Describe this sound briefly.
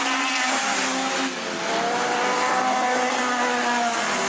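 Several four-cylinder autocross race cars running hard around a dirt track, their engines revving up and down through the gears as they pass, several pitches overlapping at once.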